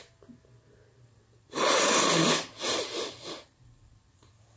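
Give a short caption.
A person with a head cold blowing their nose into a tissue.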